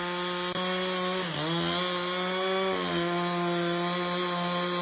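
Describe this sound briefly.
Chainsaw engine running at high speed while cutting through a large log.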